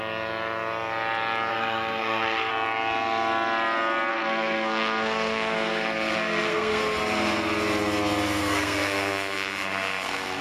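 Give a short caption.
Rotax 277 single-cylinder two-stroke engine of an Earthstar Laughing Gull ultralight droning as the plane flies in and passes overhead.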